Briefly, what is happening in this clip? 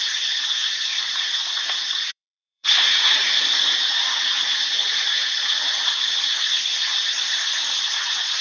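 Steady, dense chorus of insects, a high-pitched buzzing that carries on evenly.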